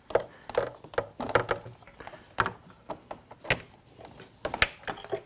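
Irregular clicks and light knocks of a Gen 2 Suzuki Hayabusa's plastic side fairing being worked loose by hand from its clips, with a few sharper snaps toward the middle and later part.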